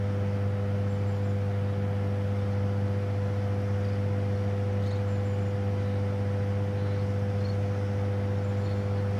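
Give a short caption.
Steady low hum of a hydroelectric power station's machinery, an unchanging drone of several steady tones. Faint high chirps come now and then over it.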